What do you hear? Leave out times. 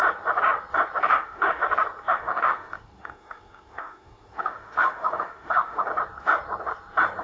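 Pulsed-wave Doppler audio from an ultrasound machine's speaker: the pulsing whoosh of blood flow through the heart's mitral valve, beating with each heart cycle.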